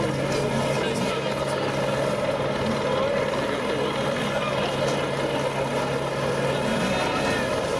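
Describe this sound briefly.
Dirt bike engine running at a steady note, under a crowd's voices and shouts.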